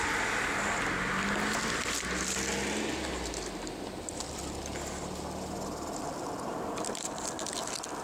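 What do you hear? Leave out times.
A vehicle passing.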